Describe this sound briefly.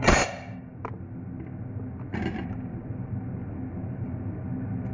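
Kitchen handling noises.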